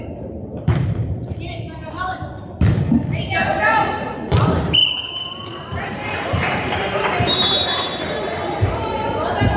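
A volleyball being struck during a rally: three sharp smacks about two seconds apart, followed by overlapping voices of players and spectators.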